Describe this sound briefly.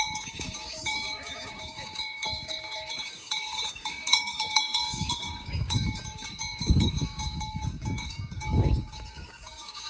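Herd of goats moving through scrub.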